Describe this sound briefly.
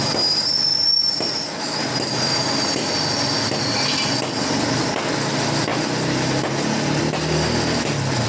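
A metal lathe runs steadily, turning a white engineering-plastic bushing in its chuck while a hand tool works the spinning part.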